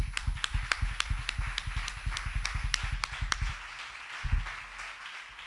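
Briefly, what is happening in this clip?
Audience applause: many hands clapping.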